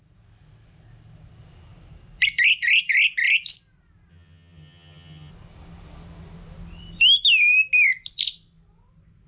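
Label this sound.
thrush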